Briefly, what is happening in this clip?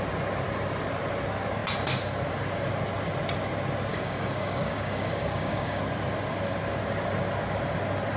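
Saucepan of water with plywood strips boiling on the hob: a steady rumble and hiss.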